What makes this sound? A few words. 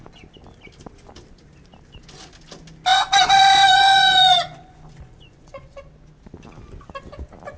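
chicken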